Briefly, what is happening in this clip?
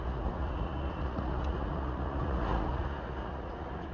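Inside a car: engine and tyre rumble as it pulls away from a near stop and speeds up along the road, with a few short knocks.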